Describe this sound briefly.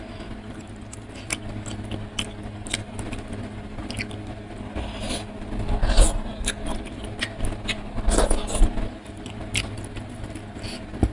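Close-miked eating: wet chewing and mouth clicks.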